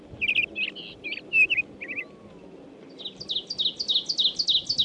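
American goldfinch singing: a few varied chirps and warbles, then, about three seconds in, a fast run of repeated high notes at about five a second.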